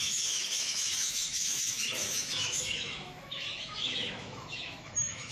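Small yellow parrot chattering and squawking inside a cardboard tube, a dense run of high calls for about three seconds, then breaking into separate short chirps.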